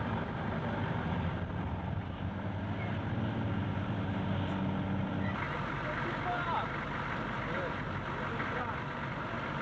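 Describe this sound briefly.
Engines of tracked armoured personnel carriers running as they move, a steady low drone.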